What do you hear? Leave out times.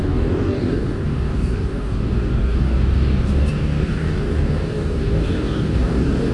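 Busy street traffic: cars and motorcycles passing with a steady low rumble of engines and tyres.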